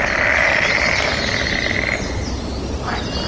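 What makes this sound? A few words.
frog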